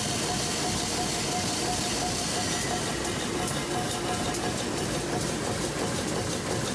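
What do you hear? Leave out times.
Wire-processing machinery running steadily as wire feeds through roller guides.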